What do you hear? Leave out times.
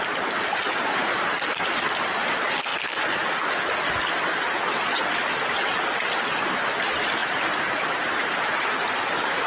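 Steady rushing of a swift river current, with a few short sharp sounds on top of it.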